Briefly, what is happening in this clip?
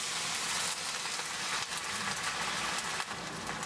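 A steady hiss from the hot frying pan, with a few sharp clicks and knocks.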